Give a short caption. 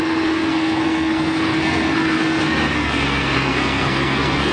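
Kubota DC-35 rice combine harvester running steadily, its diesel engine and threshing machinery droning.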